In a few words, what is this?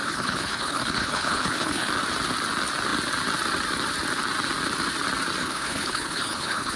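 rain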